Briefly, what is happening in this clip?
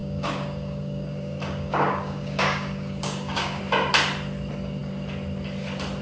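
Irregular knocks and clicks of an office chair's plastic and metal frame parts being fitted together during assembly.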